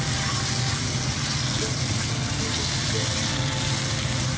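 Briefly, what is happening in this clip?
Oil sizzling steadily in a pan as a banana-leaf-wrapped pearl spot fish parcel pan-fries, over a steady low hum.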